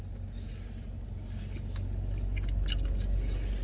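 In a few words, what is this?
paper napkin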